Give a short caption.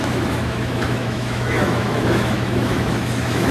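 Figure skate blades swishing and scraping on ice as a large group of skaters strides in unison.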